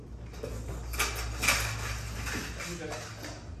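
Gold metal tube sections of a collapsible balloon-arch frame clinking and knocking together as they are lifted out of a cardboard box and gathered up. There are a few sharp clacks, the loudest a little under two seconds in.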